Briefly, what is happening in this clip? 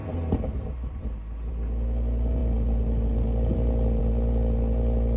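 Cupra Formentor VZ5's 2.5-litre turbocharged five-cylinder engine, heard from the rear at its quad exhaust.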